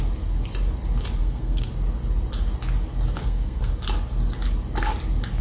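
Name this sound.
spoon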